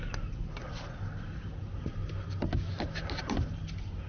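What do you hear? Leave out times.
Scattered light clicks and scrapes of a plastic wheel-arch liner being pushed and flexed by hand.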